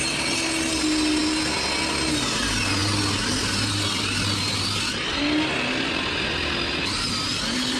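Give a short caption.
Table saw running.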